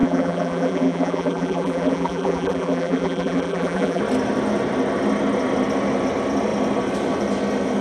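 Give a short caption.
Tarnow TUJ50 gap-bed engine lathe running under power, a steady hum and whine from its geared headstock with no change in speed.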